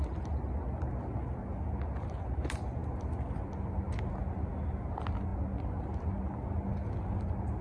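Steady low outdoor rumble, with two brief sharp clicks, about two and a half and four and a half seconds in.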